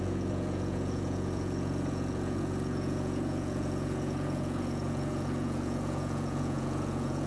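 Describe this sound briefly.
Sailboat's auxiliary engine running steadily while motoring, a constant drone with several fixed low tones.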